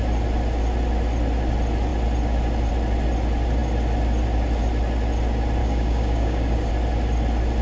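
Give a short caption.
A steady low background hum throughout.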